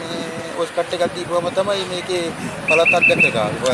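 A man talking, with a quick run of four short high-pitched notes about three seconds in.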